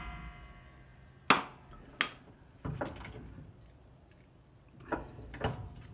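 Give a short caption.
Metal knocks and clanks from a high-lift jack as its handle and release latch are worked.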